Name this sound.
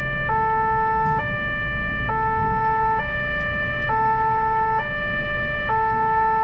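siren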